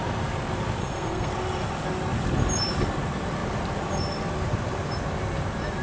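Steady rumble of vehicle engines and tyres in slow traffic on a dirt road, with wind buffeting the microphone.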